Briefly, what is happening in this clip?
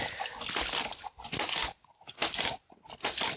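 Homemade hydraulic ram pump cycling at a steady rate.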